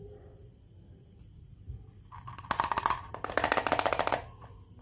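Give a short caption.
Small plastic toy kitchen pieces being handled.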